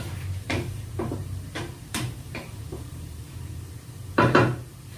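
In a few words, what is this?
wok stirring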